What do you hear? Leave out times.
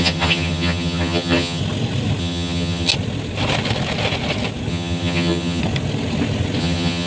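Opak crackers frying in hot oil.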